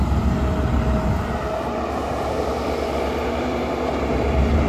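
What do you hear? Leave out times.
Tata Hitachi hydraulic excavator running while it digs, its diesel rumble and steady hydraulic whine strengthening and easing a few times as the boom and bucket work.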